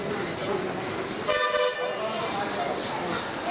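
A vehicle horn honks briefly about one and a half seconds in, over a steady background murmur of people talking.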